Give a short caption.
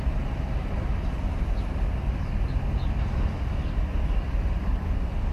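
Steady low rumble of a large container ship under way close by, mixed with wind buffeting the microphone.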